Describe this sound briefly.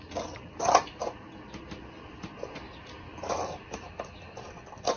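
House cats at their food bowls.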